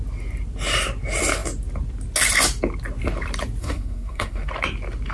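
A person chewing a cooked cocktail shrimp up close: faint, irregular wet mouth clicks and smacks, with a louder stretch about two and a half seconds in.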